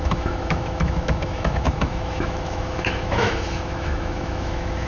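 Typing on a computer keyboard: a quick run of separate key clicks as a password is entered at a login prompt.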